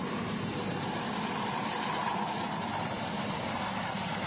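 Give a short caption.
Twin-turbine Airbus Helicopters SA330 Puma flying low, its engines and rotor running with a steady, loud noise.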